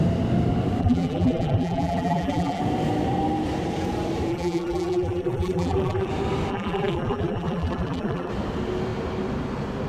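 JR Central 313 series 8000-subseries electric train pulling away, its VVVF inverter traction motors whining in two tones that rise steadily in pitch as it gathers speed, over the rumble of its wheels on the rails. The whine fades in the second half as the train draws away.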